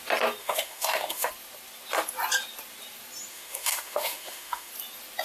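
A cardboard parcel being handled on a wooden table while a plastic box cutter is readied: a scatter of sharp clicks and knocks with light cardboard rustle between them.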